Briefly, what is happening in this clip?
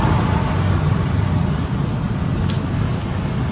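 Steady low outdoor rumble with a few faint clicks.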